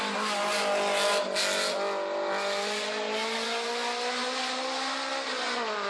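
A race car's engine running hard at high, fairly steady revs as the car takes a bend and climbs away, with a brief rushing hiss about a second in. The engine pitch dips slightly about five and a half seconds in.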